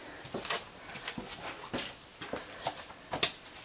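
Footsteps and scuffs on a wet cave walkway: irregular short clicks a fraction of a second apart, the sharpest about three and a half seconds in.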